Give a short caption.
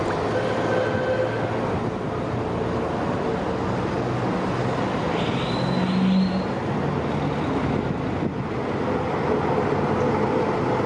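Engines of old classic lorries running as they drive slowly past in a convoy, mixed with general street traffic.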